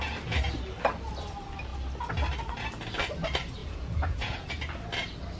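Steel chains hanging from homemade concrete weights clinking and rattling, with sharp metallic clicks, as the weights are pressed up and lowered in repetitions.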